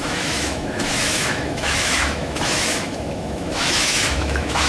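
Kitchen sponge rubbing wood stain into a wooden board along the grain, in repeated hissing strokes of about one a second.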